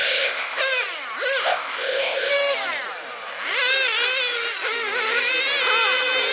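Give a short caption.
Several radio-controlled racing cars lapping a track, their small motors giving a high-pitched buzz that rises and falls as they accelerate and slow for the corners, the cars overlapping and passing.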